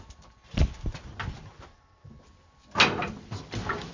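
Irregular wooden knocks and thumps: footsteps on the bare old floorboards and bumps against a wooden door and frame as someone walks through a doorway. The loudest knock comes about three seconds in.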